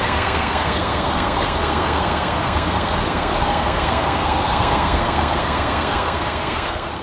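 Insects chirping in short high repeated notes over a steady low rumble and noise haze; everything fades out near the end.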